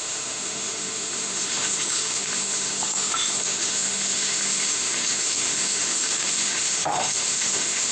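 Pork and onion frying and sizzling in a non-stick frying pan as chopped tomatoes are tipped in, with crackling throughout and a steady low hum underneath. A single knock comes about six and a half seconds in.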